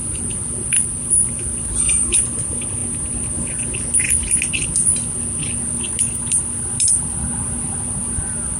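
Cats eating dry kibble from a plastic tray: faint, scattered crunches and clicks, with a few sharper ones near the end.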